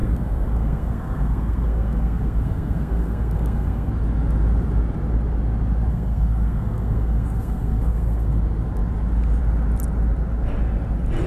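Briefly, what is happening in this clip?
Steady low rumble of wind buffeting the microphone, with a faint hum underneath.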